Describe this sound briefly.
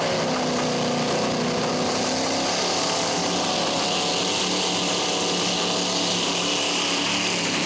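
Lifted Ford F-150 mud truck's engine revving hard as it drives through deep mud with its tyres spinning. The engine note rises and falls several times.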